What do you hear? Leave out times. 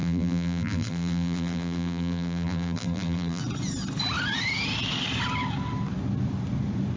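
Brushless motor of a brushless-converted Arrma Senton RC truck whining as it is throttled.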